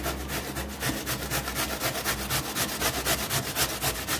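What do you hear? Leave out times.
A carrot being grated by hand on a flat grater.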